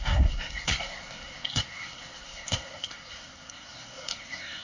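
Three sharp knocks, evenly spaced at about one a second, then a faint tick near the end.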